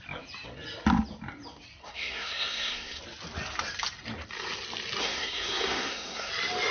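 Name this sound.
pig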